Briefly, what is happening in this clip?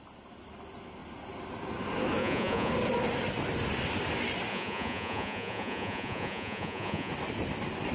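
Tejas Express, an electric-locomotive-hauled passenger train, passing through at speed.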